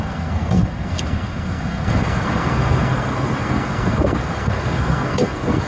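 The 3.5-litre direct-injection V6 of a Mercedes-Benz E350 idling steadily. A sharp click comes about a second in as the interior hood-release lever is pulled, and another sharp click at the hood latch about five seconds in.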